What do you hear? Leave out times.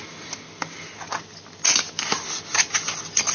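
Hands handling a power bank's cardboard box and its paper packaging: card sliding and scraping, rustling, and irregular short clicks and taps.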